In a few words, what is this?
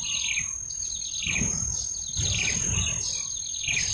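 birds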